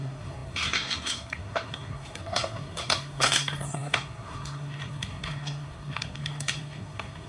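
Irregular metal clinks and clicks from a chainsaw guide bar and parts being handled and fitted onto the saw's powerhead, over a steady low hum.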